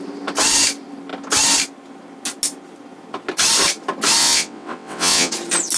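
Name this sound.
TV panel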